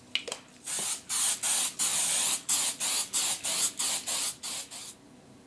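3M Spray Nori 55 aerosol spray adhesive being sprayed in about a dozen short hissing bursts over roughly four seconds, one of them longer, to coat the back of a sheet of 120-grit sandpaper with glue. A couple of faint clicks come just before the spraying starts.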